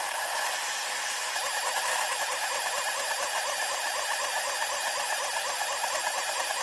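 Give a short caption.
SeeMeCNC Orion delta 3D printer's stepper motors running a print, played back sped up, giving a whine that wavers rapidly up and down in pitch over a steady hiss.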